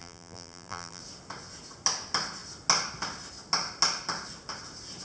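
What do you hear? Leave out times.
Chalk writing on a blackboard.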